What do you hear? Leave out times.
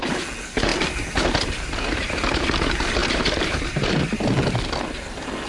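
Propain Spindrift mountain bike ridden fast down a rough dirt trail, heard from a camera on the bike and rider. The tyres run over dirt and roots with a steady rumble, and the bike rattles and knocks sharply and often over bumps and impacts.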